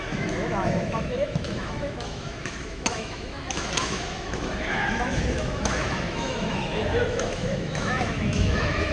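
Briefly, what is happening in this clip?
Badminton rackets striking shuttlecocks on several courts in a large gym.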